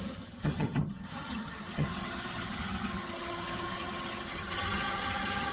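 Cordless drill driving screws through a wall bracket into wall anchors: a few short bursts, then a longer run of about four seconds whose whine climbs slightly in pitch and stops suddenly near the end.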